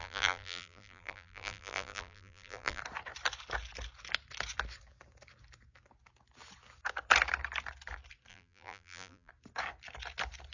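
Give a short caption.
Chihuahua working a plastic dog puzzle feeder, nosing and pawing the sliding blocks and bone-shaped lids so the plastic clicks and rattles, with bursts of crunching as it chews the food it finds.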